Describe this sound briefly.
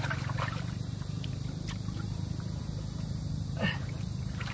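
Muddy water splashing and sloshing as hands grope for fish among roots in a shallow pool, in several short bursts.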